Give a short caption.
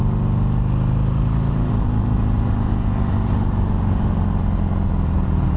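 Harley-Davidson Sportster V-twin motorcycle engine under way.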